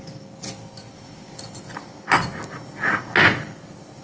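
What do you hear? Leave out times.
Metal spoon clinking and scraping against a small bowl as khoya is scooped out.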